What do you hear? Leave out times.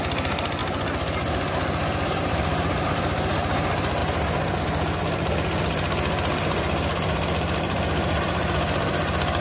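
Portable rice thresher running steadily under load, its small engine driving the threshing drum through a long belt: a constant low engine hum under the rushing noise of rice straw being threshed and blown out.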